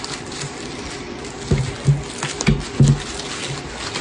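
Paintbrush dabbing paint onto bubble wrap: soft patting with a few light taps on the plastic, the loudest about three seconds in.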